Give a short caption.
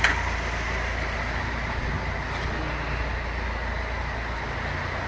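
Chevrolet 1.6-litre four-cylinder flex-fuel engine with a carburettor running with its bonnet open.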